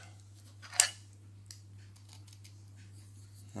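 Metal bicycle-spoke pivot pin and a 3D-printed plastic leg handled together as the pin is pushed through the pivot hole: one sharp click about a second in, then a few faint ticks, over a steady low hum.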